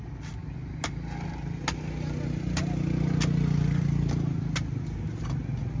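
A cleaver chopping the husk of a young green coconut: sharp, separate chops, about one or two a second and irregularly spaced. Under them, a vehicle engine hums, swelling to its loudest in the middle and then fading as it passes.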